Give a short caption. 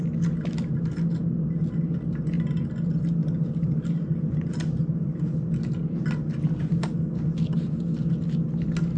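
Scattered small clicks and taps of hands handling a small drone's frame and plastic prop guards, over a steady low hum.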